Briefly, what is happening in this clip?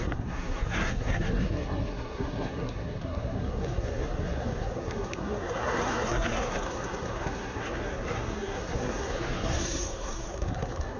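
Wind buffeting the microphone over the wash of sea waves breaking against the rocks, a steady rumbling rush.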